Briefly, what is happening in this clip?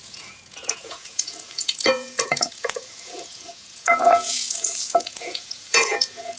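Egg-dipped sandwich frying in oil in a nonstick pan with a faint, steady sizzle. A wooden spatula repeatedly knocks and scrapes against the pan as it turns the sandwich.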